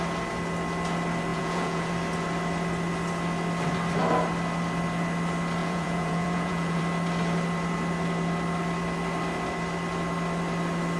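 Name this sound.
factory machinery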